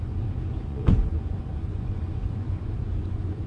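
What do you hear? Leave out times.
Pickup truck engine idling steadily with a low rumble.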